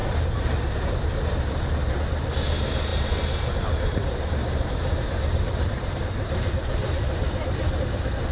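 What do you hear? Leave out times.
Tatra 815 6x6 truck's diesel engine running steadily at low speed as the truck crawls across a steep off-road slope, with crowd chatter throughout.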